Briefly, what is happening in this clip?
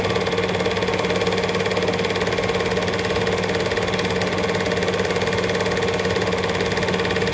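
Cine film projector running: a steady, rapid mechanical clatter from the film-advance mechanism, with a constant hum beneath it.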